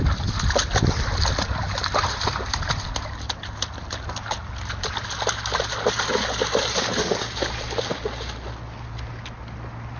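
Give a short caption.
English springer spaniel wading and splashing through shallow ditch water, with quick irregular splashes from its paws and body.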